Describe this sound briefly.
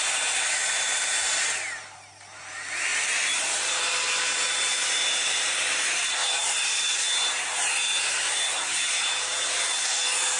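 Toni & Guy hot-air volumiser brush running.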